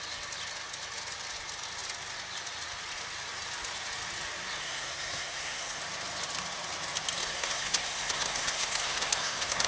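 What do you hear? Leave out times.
G-scale model train running on garden-railway track, with a rapid clatter of wheels over the rail joints as the wagons pass.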